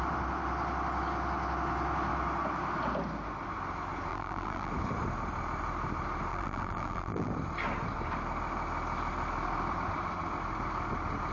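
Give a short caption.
Diesel engine of a 1995 Ford F800 truck, a Cummins ISB 5.9L, running steadily.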